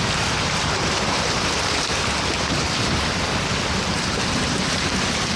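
Wind buffeting the microphone outdoors by the water: a gusting low rumble with a steady hiss above it.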